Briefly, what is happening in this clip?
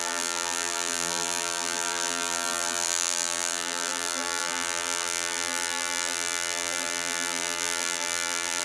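Robotic MIG/MAG arc welding: the welding arc burns continuously, a steady hiss with a constant humming tone under it.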